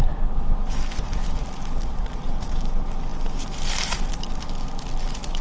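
Dry leaf litter rustling and crackling as a hand lifts and sifts it in a plastic tub, with a soft thump at the start and a sharper crackle about four seconds in.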